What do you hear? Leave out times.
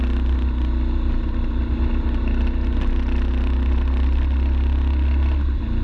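BMW F850GS motorcycle's parallel-twin engine running steadily under way.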